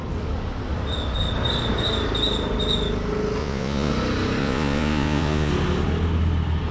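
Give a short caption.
Street traffic.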